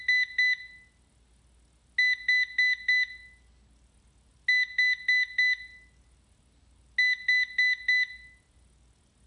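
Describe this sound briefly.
Ecovacs DEEBOT N79S robot vacuum beeping on its charging dock.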